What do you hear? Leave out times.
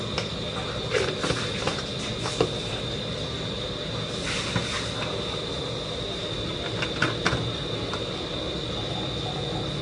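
Steady background hum with a faint high whine, broken by a few light clicks and knocks as a spoon and seasoning jars are handled over an aluminium cooking pot.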